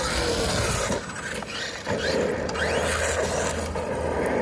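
Traxxas Maxx 1/10-scale RC monster truck driving, its electric motor whining up and down in pitch over tyre and running-gear noise, with a sharp thump about a second in.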